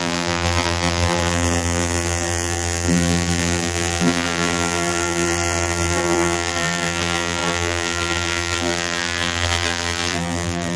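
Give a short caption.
Trumpf TruMatic L3030 CO2 laser cutting machine running: a loud, steady hiss with humming tones underneath and a few sharp knocks.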